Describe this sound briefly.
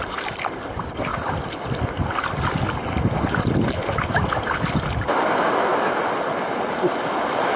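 Water lapping and splashing around a sea kayak's hull as it moves through shallow sea water, with some wind on the microphone.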